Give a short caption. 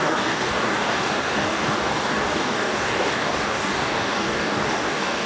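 A mountain stream rushing steadily.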